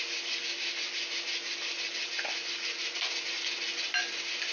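A few light clicks of a spoon against a bowl as mashed baby food is scooped, three short ticks in the latter half, over a steady faint hiss and low hum of room noise.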